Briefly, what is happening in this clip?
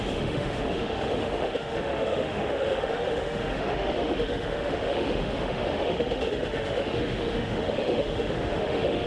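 Container freight train's loaded flat wagons rolling past close by: a steady, loud rumble of steel wheels on rail that holds even throughout.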